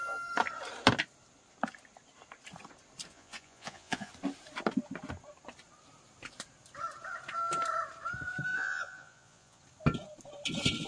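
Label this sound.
rooster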